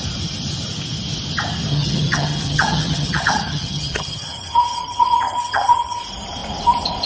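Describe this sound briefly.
Tropical evening ambience: insects drone steadily.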